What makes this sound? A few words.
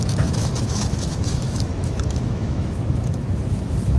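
ambient noise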